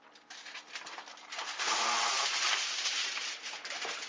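Aluminium foil crinkling as it is pressed and folded down over the rim of a cooking pot. It starts with faint crackles and becomes a loud, dense crackling rustle from about two seconds in.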